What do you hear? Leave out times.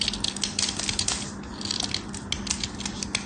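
A craft knife shaving slices off a bar of dry, starch-dusted soap: a dense, irregular run of crisp, crunchy scrapes and crackles as the blade cuts through, with a low steady hum underneath.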